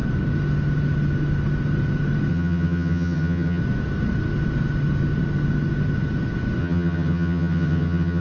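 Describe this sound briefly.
Cabin noise inside a Boeing 737-700 airliner.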